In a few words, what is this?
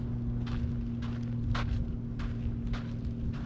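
footsteps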